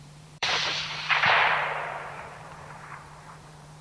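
Rifle shot from a high seat: a sudden crack just over half a second in, then a louder report soon after, whose echo rolls away over about a second.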